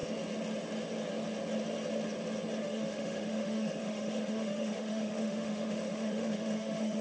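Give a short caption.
Small benchtop metal lathe running: a steady motor-and-gear hum with a fine rattle as the chuck spins.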